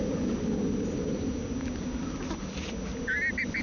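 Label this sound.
rooster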